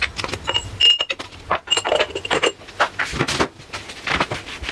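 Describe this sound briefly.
Crockery and utensils handled on a kitchen counter: irregular clinks and knocks of a cup and spoon set down and moved about on tile and a wooden board, with occasional scrapes.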